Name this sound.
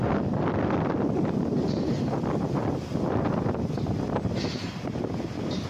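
wind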